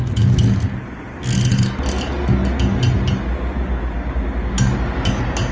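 Small wheels of a diecast airliner model's landing gear rolling across a desk as it is pushed by hand: a few short low rumbles in the first half, with light clicks and ticks, and a cluster of clicks near the end.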